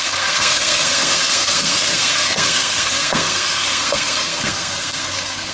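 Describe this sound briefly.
Chicken frying in a hot metal pan.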